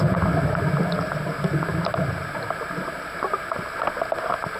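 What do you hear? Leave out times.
A scuba diver breathing through a regulator, heard underwater.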